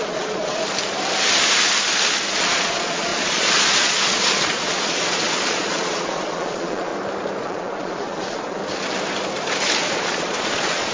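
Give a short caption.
Dry sugar cane leaves and stalks rustling in several swells as an Asian elephant gathers tied cane bundles with her trunk and swings them up onto her back.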